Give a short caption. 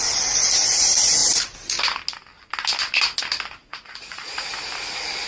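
Aerosol spray paint can hissing as black paint is sprayed onto iron parts: a run of short bursts.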